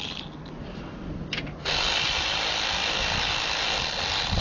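Small cordless power tool (a "gun") running steadily for about four seconds as it drives a bolt. It starts about two seconds in.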